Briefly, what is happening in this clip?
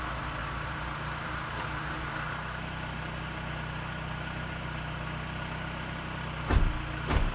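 A car engine idling with a steady low hum.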